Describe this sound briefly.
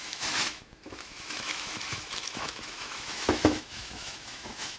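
Plastic bag and paper wrapping crinkling and rustling as they are handled in a cardboard box, in several spells.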